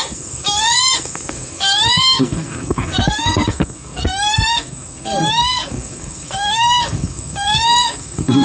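Juvenile Australian magpie begging for food: a harsh, slightly rising squawk repeated about once a second. A few sharp taps come in the middle.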